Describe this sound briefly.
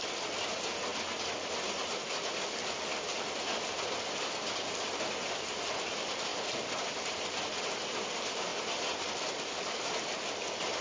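Steady rain falling on clay-tiled roofs and the ground: an even, unbroken hiss of many fine drops.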